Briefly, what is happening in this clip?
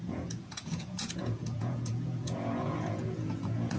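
Scattered small plastic clicks and handling noises as the opened portable CD player's disc mechanism and casing parts are fitted back together.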